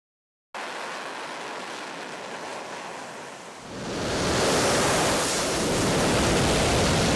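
Military jet engine noise: a steady rushing hiss that cuts in abruptly, then swells about three and a half seconds in to a much louder, deeper roar as the jet comes close.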